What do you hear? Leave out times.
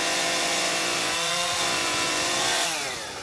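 Chainsaw cutting into a tree trunk.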